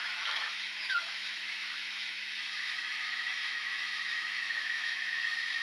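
Model Saxon IV K steam locomotive's onboard sound playing a steady steam hiss through its small speaker, with a faint steady whine underneath. A short sharp squeak comes about a second in.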